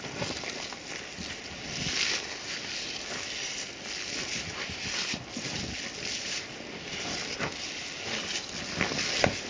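Intermittent crunching and rustling as several people tread on snow and slushy grass and toss grain feed from buckets onto the ground, with scattered small clicks.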